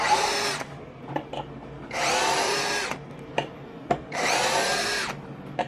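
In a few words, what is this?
cordless drill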